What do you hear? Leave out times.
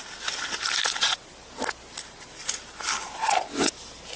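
Plastic wrapping and a plastic toy capsule being handled: scattered soft clicks and crinkles.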